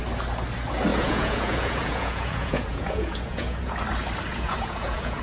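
Backyard swimming pool water sloshing and splashing, running off over the edge across the wet concrete deck as the pool is shaken by an earthquake. A steady trickling, rushing water sound.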